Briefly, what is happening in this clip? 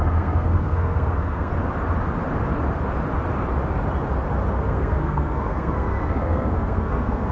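Engine of a small farm tractor running steadily as it works a ploughed field, heard from a distance as a low, even drone with a wash of background noise.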